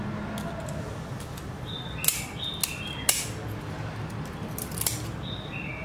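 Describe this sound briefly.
Pliers cracking small chips off the lip of a spiral seashell.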